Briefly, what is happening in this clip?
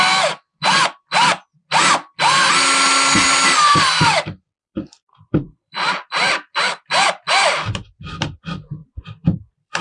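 Power drill boring a hole through a wall: a short run.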